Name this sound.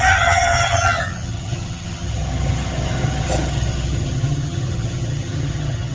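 animal call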